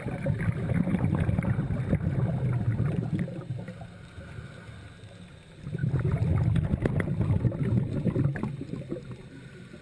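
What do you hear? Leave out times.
Scuba diver breathing through a regulator underwater.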